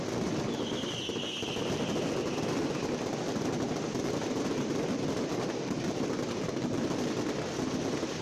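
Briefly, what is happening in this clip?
Fireworks show at very close range: a dense, continuous barrage of bangs and crackle, loud throughout.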